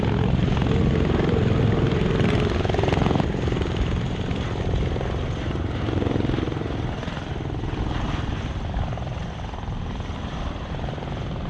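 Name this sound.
aircraft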